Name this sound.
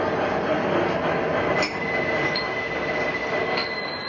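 lathe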